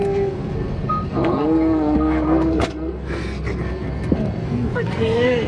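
Steady low drone of an airliner cabin, with a voice singing long held notes over it and a few sharp clicks.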